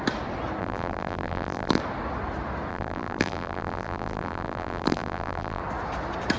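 Tennis rally: a ball struck back and forth by rackets, six sharp hits roughly every second and a half over steady background noise.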